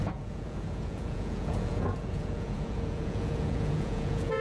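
Road traffic: vehicle engines and tyres making a steady low rumble, with a faint steady hum through the middle and a short pitched sound near the end.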